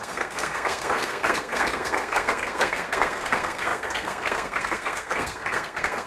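Audience applauding: many hands clapping in a dense, even patter that thins out and dies away near the end.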